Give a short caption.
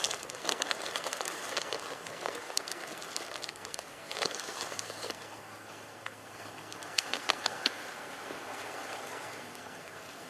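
Steady rush of moving water.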